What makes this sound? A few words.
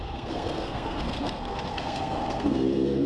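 motorcycle engine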